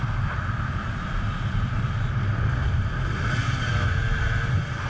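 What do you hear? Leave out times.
Heavy, steady wind rumble on the microphone of a camera riding on an Aprilia RS250 at road speed, with the bike's two-stroke V-twin engine running under it.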